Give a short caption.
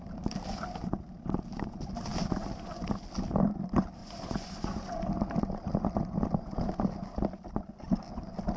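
Mountain bike ridden over a leaf-strewn dirt trail, heard from a camera on the bike or rider: continuous rolling and rattling with frequent knocks over bumps, and wind on the microphone.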